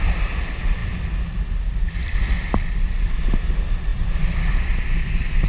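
Wind buffeting the microphone over small waves lapping at the shoreline, with a couple of faint clicks around the middle.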